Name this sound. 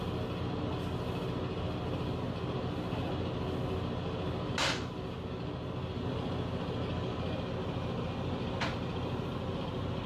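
toilet brush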